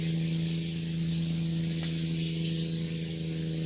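A steady low hum with a faint hiss, unchanging throughout, and one soft click about one and a half seconds in.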